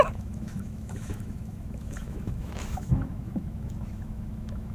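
Gentle water lapping and small splashes beside a small boat, with scattered faint ticks and one soft bump about three seconds in.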